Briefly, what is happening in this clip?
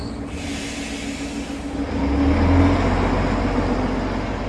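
Metro train carriage: a steady air hiss cuts off, a sudden loud clunk with a falling tone follows.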